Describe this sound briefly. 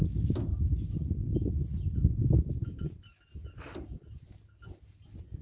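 Cattle calling in a herd.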